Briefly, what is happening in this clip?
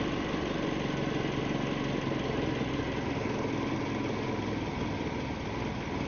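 Car's gasoline engine idling steadily with its fuel pump cut off, running on the fuel left in the line.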